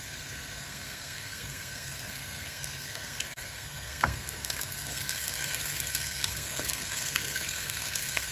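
Diced potatoes with onion frying in oil in a frying pan, a steady sizzle. A single knock about four seconds in, after which the sizzle gets a little louder, with scattered crackles and spatters.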